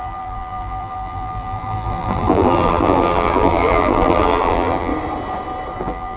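A Stadler GTW electric multiple unit passes through the level crossing. A loud rush of wheel and rail noise comes in suddenly a little under two and a half seconds in and fades over the next few seconds. Under it, the crossing's warning bells ring steadily throughout.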